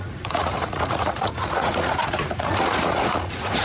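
Plastic blister packs of die-cast toy cars clicking and rustling as a hand flips through them on store display pegs, in an irregular patter of small knocks.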